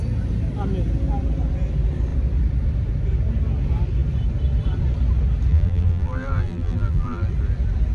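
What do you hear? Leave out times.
Steady low rumble of a vehicle's engine and road noise heard from inside the cab while driving, with indistinct voices over it.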